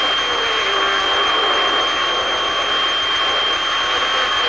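Steady cabin and engine noise of a light airplane in flight, with a thin steady high whine.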